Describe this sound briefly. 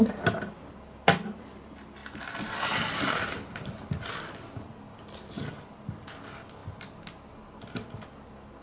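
Small plastic Lego pieces clicking and clattering on a wooden tabletop as they are picked up, set down and snapped together, in scattered sharp clicks.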